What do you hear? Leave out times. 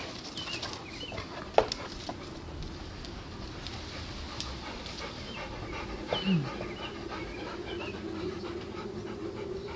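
Two dogs play-fighting: paws scrabbling and bodies bumping in irregular scuffles, with panting between them.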